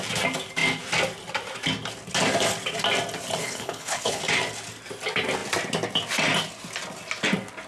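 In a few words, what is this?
charcoal briquettes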